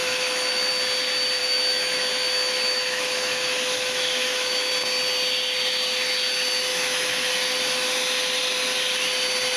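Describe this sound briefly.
Vacuum cleaner running steadily with a motor whine over the rush of air through its hose nozzle, sucking dust off a graphics card's thermal pads and heatsink.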